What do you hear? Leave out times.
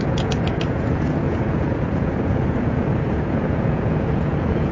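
Steady low background rumble.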